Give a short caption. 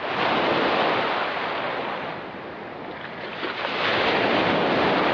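Ocean surf on a rocky beach.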